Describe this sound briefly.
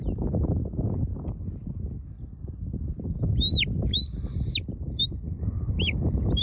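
Shepherd's whistle commands to a working sheepdog.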